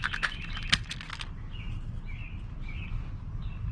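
A spring-powered Walther PPQ airsoft pistol being cocked: a quick run of clicks and scraping as the slide is racked back, with a sharper click about a second in and one more click near the end. Birds chirp faintly in between.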